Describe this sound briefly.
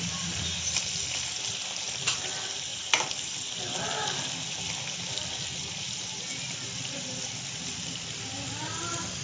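Batter-coated potato slices sizzling steadily as they deep-fry in hot oil in a kadhai, with a few sharp clicks of metal tongs against the pan.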